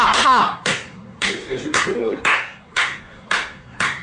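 A man laughing hard, then clapping his hands about seven times, roughly two claps a second, with laughter between the claps.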